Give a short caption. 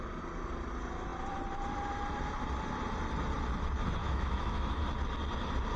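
Racing kart engine heard from onboard at full race pace, its pitch rising and falling again and again as it accelerates out of corners and lifts into the next, over a steady low rumble.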